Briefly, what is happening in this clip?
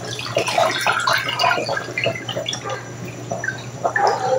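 Pork bulanglang broth boiling in a stainless steel pot, with small irregular bubbling pops and gurgles over a steady low hum.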